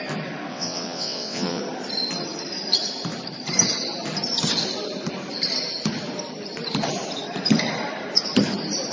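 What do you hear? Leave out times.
Basketball game sounds in a gym: sneakers squeaking on the court and the ball bouncing, with scattered voices of players.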